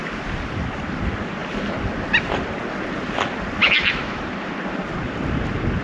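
North American river otter calling: a short high call about two seconds in, a fainter one a second later, then a quick run of three louder calls about three and a half seconds in, over a steady background hiss.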